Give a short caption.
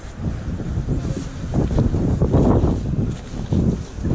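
Wind buffeting the microphone: a heavy, uneven rumble that rises and falls in gusts.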